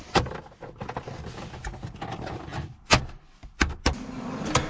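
Audi TT's plastic interior trim panels being pressed and clipped back into place: about five sharp knocks and clicks, most of them in the second half, among rustling and scraping of plastic.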